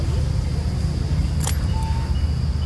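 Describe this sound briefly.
Insects trilling in one steady high tone, over a steady low rumble.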